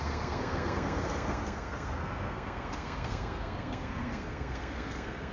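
Steady city traffic noise: an even rush of passing road vehicles, with no single engine standing out.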